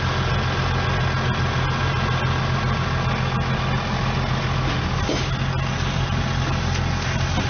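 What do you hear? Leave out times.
Tractor engine running steadily while it drives a trailed McHale bale wrapper. A few sharp clicks and knocks from the machine come through.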